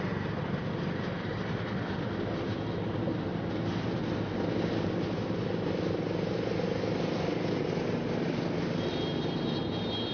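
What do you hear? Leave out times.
Steady rushing noise of road traffic passing on a roadside.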